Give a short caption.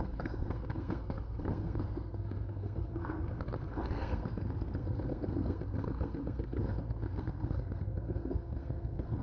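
Paintball marker firing.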